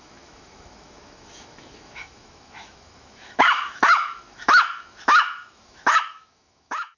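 A Maltese barking at play: two faint yips, then five sharp, high barks in quick succession about half a second apart, and one shorter, weaker bark near the end. It is play-demand barking, the dog asking to keep playing.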